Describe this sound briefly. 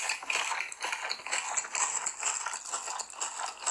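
Close-miked ASMR eating sounds.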